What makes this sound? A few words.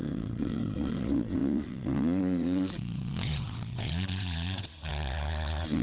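dirt bike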